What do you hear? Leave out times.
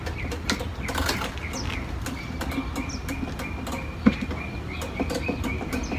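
Plastic housing parts of an electric chipper shredder being handled as it is opened up.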